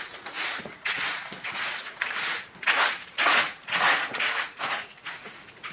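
A short straw hand broom sweeping dirt across a concrete floor: brisk, scratchy swishes, about two strokes a second.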